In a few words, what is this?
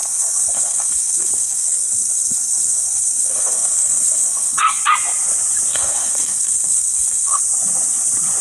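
dog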